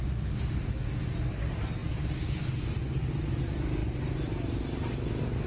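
Steady low rumble of passing street traffic, mostly motorcycle engines, with a faint engine tone rising and falling in the second half.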